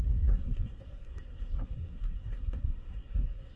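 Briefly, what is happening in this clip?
Scattered light plastic clicks and knocks as an engine cover is worked down into a car's engine bay, over a steady high insect drone.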